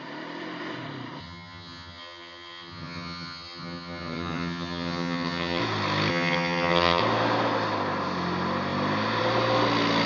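Polaris Sportsman 570 ATV's single-cylinder engine revving up and down as the quad spins circles on ice. About five seconds in it grows louder and holds at high revs, with a strong hiss of the tyres sliding on the ice, then eases off near the end.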